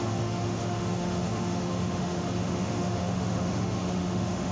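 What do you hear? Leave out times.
A motor vehicle's engine running steadily under way, a constant low hum with road noise and no break.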